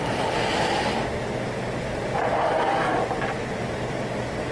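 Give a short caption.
A heavy stone slab sliding across a wooden tabletop.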